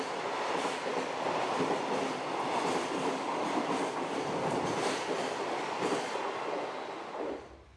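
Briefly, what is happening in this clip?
Container freight train passing at speed close by: a steady loud rush of wagons with the clickety-clack of wheels over rail joints.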